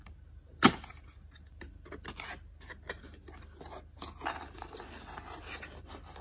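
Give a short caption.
Cardboard packaging being handled and opened: the flaps of a printed card box and an inner cardboard tray scraping, rubbing and tearing. Irregular sharp clicks and taps are scattered through.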